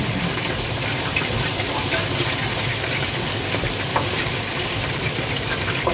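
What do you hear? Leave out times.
Sliced onions sizzling as they fry in a pan, stirred with a wooden spatula that scrapes and taps against the pan now and then.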